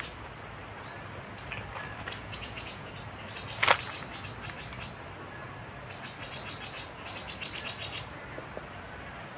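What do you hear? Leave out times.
Steady high-pitched chorus of forest insects.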